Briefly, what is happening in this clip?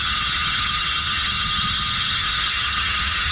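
Zip-line trolley's pulley wheels running fast along the steel cable: a loud, steady whine with several high tones.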